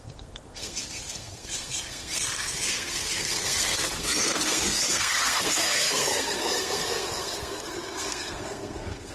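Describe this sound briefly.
Arrma Kraton 8S RC monster truck driving, its brushless electric motor whining.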